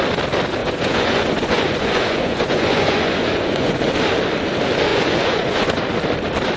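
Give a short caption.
Wind buffeting the microphone in a steady rush.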